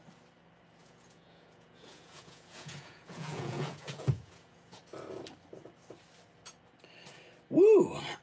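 Shuffling and handling noises, then near the end a man's short vocal sound that rises and falls in pitch, followed at once by a breathy burst.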